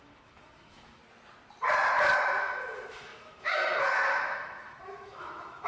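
A dog barking loudly three times, about two seconds apart, each bark trailing off with an echo in a hard-floored room.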